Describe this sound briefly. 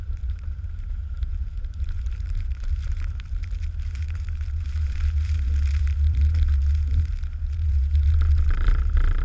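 Plow truck driving with a back blade in snow, heard from a microphone mounted outside on the truck.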